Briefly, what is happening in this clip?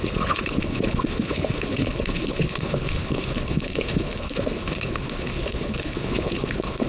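Underwater coral reef ambience picked up by a camera sitting on the reef.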